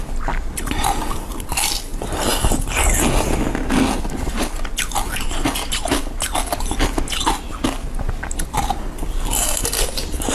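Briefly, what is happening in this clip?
Close-miked biting and crunching of frozen ice, a dense run of crisp cracks and crackles.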